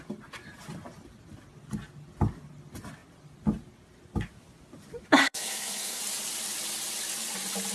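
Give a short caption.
Irregular taps, knocks and scratches of a cat's paws on a cardboard box as it bats at a white object poking up through a hole.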